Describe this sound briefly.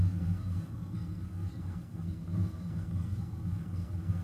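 Miniature ride-on railway locomotive running under way with its train of passenger cars: a low, steady engine sound that swells now and then.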